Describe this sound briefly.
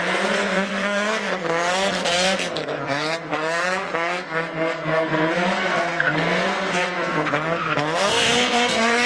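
Honda S2000's four-cylinder engine revving hard.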